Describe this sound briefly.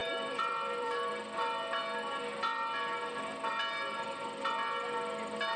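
Two cast church bells, electrically swung, ringing together in a full peal (plenum): overlapping strokes in a steady rhythm, each note ringing on under the next.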